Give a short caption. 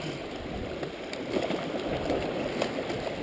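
Sea waves washing and surging over rocks.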